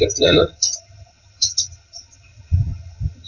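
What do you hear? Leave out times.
A few sharp computer keyboard keystroke clicks as code is typed.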